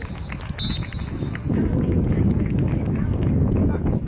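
Referee's pea whistle blown just after a goal: the end of one blast right at the start, then a second steady blast of nearly a second. A man shouts "yeah" at the start, and from about halfway a low rumbling noise takes over.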